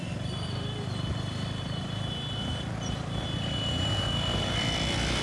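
Several motorcycle engines running at low speed over rough ground, a steady low drone that grows louder near the end.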